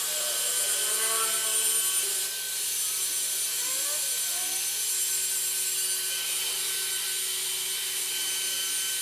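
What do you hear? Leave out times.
Hand-held rotary sander-polisher with a sanding disc running and grinding across the face of a softwood frame, a steady hiss with a thin motor whine.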